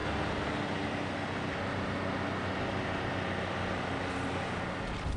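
Snowmobile engine running steadily under way. Just before the end the sound switches abruptly to a louder, choppier low rumble.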